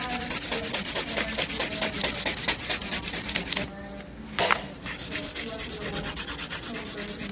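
A hand nail file rubbing back and forth across a gel nail in rapid, short strokes, shaping it. The strokes pause for about a second midway, then resume.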